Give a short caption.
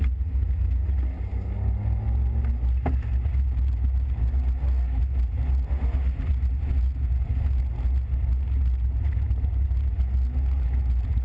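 Peugeot 205 XS's four-cylinder petrol engine driven hard, heard from inside the car.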